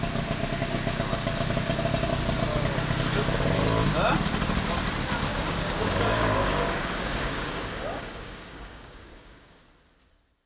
Halstraat, Den Haag. - City sounds
A very dense recording with many different sounds. Recorded walking from the Grote Halstraat to the Torenstraat.
21 November 2010, 14:00